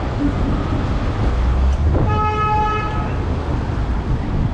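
A single vehicle horn honk, one steady tone lasting about a second, a little past one and a half seconds in, over a steady low rumble of street noise.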